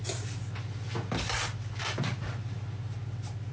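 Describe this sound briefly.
Caster sugar being scooped from a plastic tub with a plastic scoop and tipped into a steel mixing bowl.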